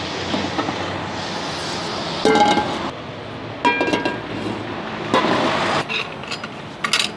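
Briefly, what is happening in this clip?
Frying pans and woks being set down on a gas range's metal burner grates.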